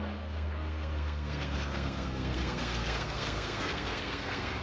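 Propeller aircraft engines droning in a low flypast, the engine note falling in pitch as they pass.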